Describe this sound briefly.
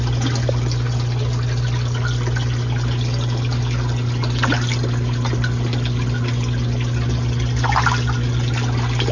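Steady trickle of water running into a backyard aquaponics fish pond over a steady low hum.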